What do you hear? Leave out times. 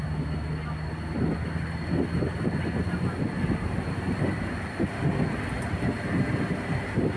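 Engine and road noise of a moving vehicle heard through an open side window.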